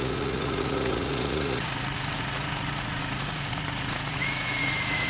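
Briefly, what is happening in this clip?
A fire engine's motor running steadily to drive its pump, with the hiss of a hose spraying water.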